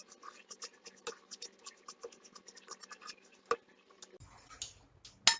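A wooden spatula stirs and scrapes semolina roasting in ghee in a non-stick frying pan, making many quick, faint scratchy strokes. The stirring stops, and a sharp knock comes near the end.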